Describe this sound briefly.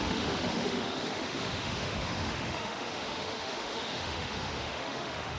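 Passenger coaches of a departing train rolling past on the rails, a steady rumble that fades away as the last coach goes by.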